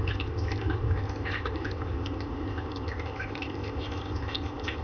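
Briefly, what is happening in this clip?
Water dripping and trickling into a Grundfos condensate pump's reservoir as it is test-filled.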